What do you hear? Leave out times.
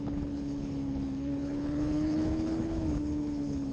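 Onboard sound of an Aprilia Tuono V4's V4 engine at track speed, its note repeatedly rising under acceleration and falling as the rider slows for corners.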